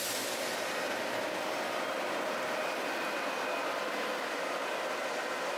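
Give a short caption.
Electric light-rail trains in a station: a steady rumble with several whining tones from the trains' running gear and traction equipment.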